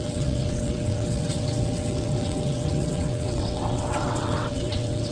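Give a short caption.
Lionsteel M2M knife slicing through a ripe tomato on a wooden cutting board.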